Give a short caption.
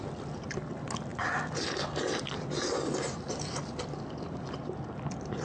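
A person biting and chewing food close to the microphone: irregular short mouth clicks and crunches, typical mukbang eating sounds.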